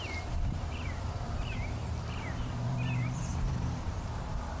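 A bird calling in the background, a string of short chirps about one every two-thirds of a second, fading out after about three seconds, over a faint low steady rumble.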